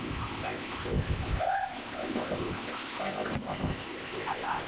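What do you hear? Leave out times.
Steady rushing of water among rocks on a seashore, with people's voices talking indistinctly now and then.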